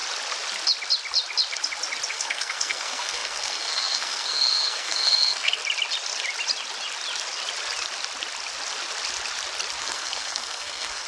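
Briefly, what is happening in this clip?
Shallow river water rushing steadily over stones.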